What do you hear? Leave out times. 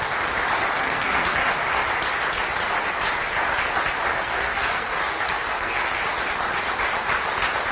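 Audience applauding.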